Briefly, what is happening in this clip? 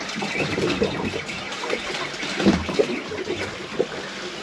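Water lapping and sloshing against a boat's hull.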